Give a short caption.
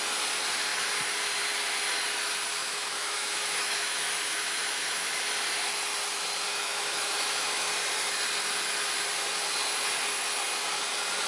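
Power drill running steadily, spinning a 3D-printed frother in a tub of foaming solution and churning it into thick foam for aircrete, with a constant motor hum under the whir.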